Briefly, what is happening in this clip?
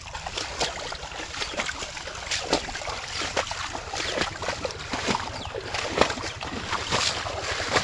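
Shallow water splashing and sloshing around the legs of someone wading, with irregular splashes as a bamboo polo fish-trap basket is thrust down into the water.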